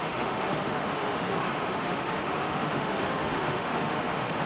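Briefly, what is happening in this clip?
Heavy rain falling on a car's roof and windshield, heard from inside the cabin: a steady, even hiss of dense drops.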